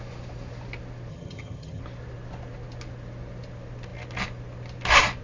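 Handling noise while getting set up to drill a radio chassis: small scattered clicks and rustles over a steady low hum, then a short, loud rustling scrape about five seconds in.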